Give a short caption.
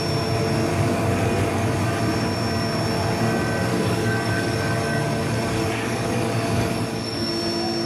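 Dah Lih MCV 720BA vertical machining centre running under power: a steady whirring with a constant high whine.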